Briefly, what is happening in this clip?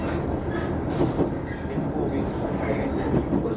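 A Tadami Line diesel railcar running, heard from on board: a steady engine drone with wheel-on-rail rumble and scattered light clicks from the track.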